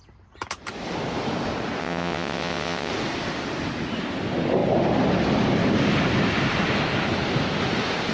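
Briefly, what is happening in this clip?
Surf breaking on a sandy beach, mixed with wind buffeting the microphone.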